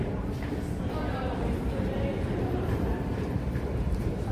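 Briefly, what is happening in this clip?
A steady low rumble with faint voices of people in the background.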